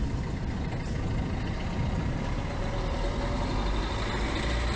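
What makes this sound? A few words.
rumble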